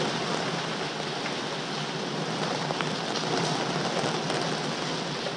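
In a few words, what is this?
rain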